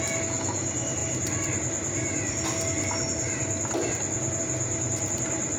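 Kitchen knife cutting cluster beans into short pieces over a plate: faint clicks of the blade through the pods, with one sharper knock about four seconds in, over a steady background hum.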